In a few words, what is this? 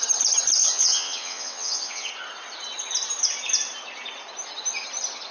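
bird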